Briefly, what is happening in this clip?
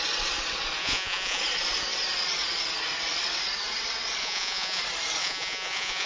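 Zap Gun handheld fountain firework spraying sparks.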